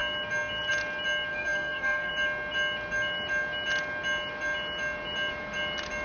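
Railway level crossing warning bell ringing steadily at about two strokes a second, its ringing tones repeating evenly while the train approaches.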